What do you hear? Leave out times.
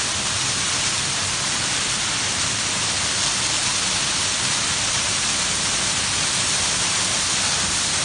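Rifle Falls waterfall pouring down in a steady, loud rush of falling water.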